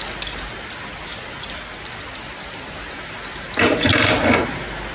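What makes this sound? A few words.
metal bolts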